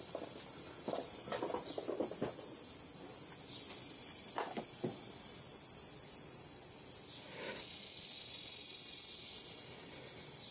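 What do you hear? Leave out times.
Steady high-pitched chirring of insects.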